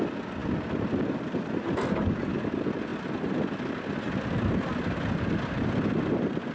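Diesel engines of a wheeled excavator and tractors running steadily while the overturned trolley is hauled upright, with a brief knock about two seconds in.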